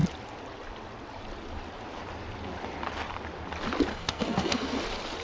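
River current running, a steady rushing hiss, with a few short clicks or taps about three to four and a half seconds in.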